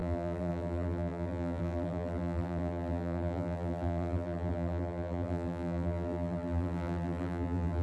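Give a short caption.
Scania Solar single-deck bus driving at a steady pace, heard from inside the saloon: a constant engine and road rumble with a steady, even whine over it.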